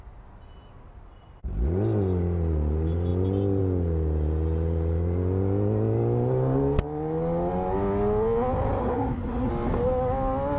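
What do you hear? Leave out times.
Kawasaki ZX-10R inline-four engine pulling away.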